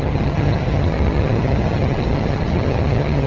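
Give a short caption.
Shallow, stony creek running over a pebble bed: a steady rush and ripple of water.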